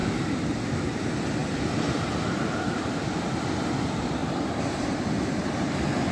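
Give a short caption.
Steady wash of ocean surf with wind buffeting the microphone, and a few brief knocks.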